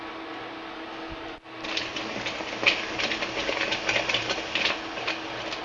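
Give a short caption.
Steel spoon stirring thick tomato sauce in a non-stick pan.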